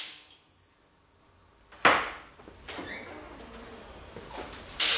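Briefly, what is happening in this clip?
Homemade Tesla coil running: a loud, steady hiss from its spark gap firing.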